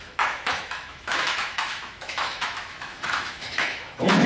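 Border collie leaping and snapping at soap bubbles: a quick run of claw scrabbles and paw landings on a hard floor, two to three a second. Near the end comes a louder, deeper sound, likely the short growl she gives as she comes down.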